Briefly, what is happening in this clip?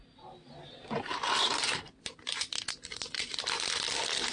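A 2009 Upper Deck Signature Stars trading-card pack being torn open: a few faint taps of handling.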